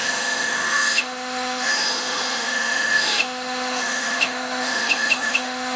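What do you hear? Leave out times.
Bandsaw running with a steady hum while its blade cuts curved shapes in hardwood boards; the cutting noise comes and goes, with short ticks and knocks as the wood is pushed and turned against the blade.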